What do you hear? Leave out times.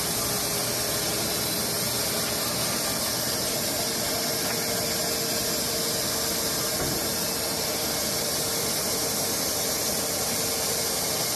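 Wood-Mizer LX250 electric bandsaw mill running steadily, its band blade cutting boards from a horse chestnut cant.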